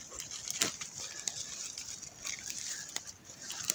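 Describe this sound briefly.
Footsteps of a person and a tracking hound moving through dry fallen leaves: irregular light crunches and rustling.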